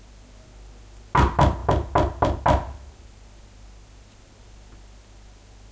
Knock Door
closed, door, hit, knock, knocking, wood